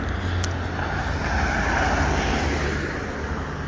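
A car driving past, its road and engine noise swelling to a peak about two seconds in and then fading, over a steady low rumble.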